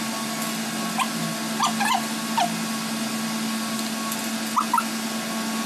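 Small dog whimpering: four short squeaky whines in the first half and two close together near the end, over a steady low hum.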